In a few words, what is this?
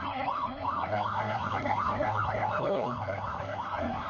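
siren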